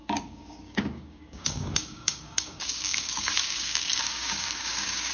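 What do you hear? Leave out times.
Egg frying in a hot non-stick pan: a few sharp taps and clicks.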